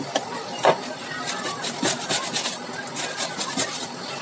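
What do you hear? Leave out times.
Red onions knocking on a wooden cutting board as they are cut with a kitchen knife.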